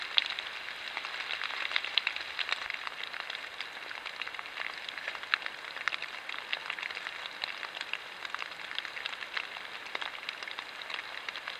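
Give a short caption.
Light rain pattering and dripping on leaves and forest litter, a steady crackle of many small drops.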